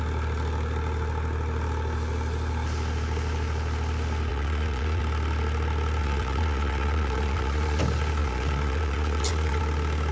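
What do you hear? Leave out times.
Engine of a trailer-mounted concrete screed pump running steadily at one constant speed, a deep even hum.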